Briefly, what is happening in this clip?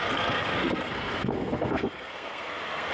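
A vehicle driving along a road: steady engine and road noise with wind.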